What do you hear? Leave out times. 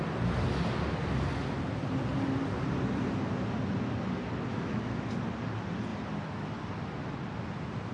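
Busy city road traffic: cars, buses and trucks running along a multi-lane street, a steady rush of engines and tyres.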